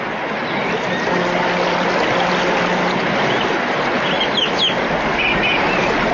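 Rushing water, like sea surf, with birds chirping over it in the second half, several short calls.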